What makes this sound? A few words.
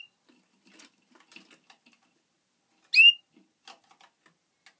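finch hybrid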